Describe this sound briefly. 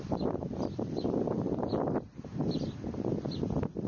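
Wind buffeting the microphone in gusts.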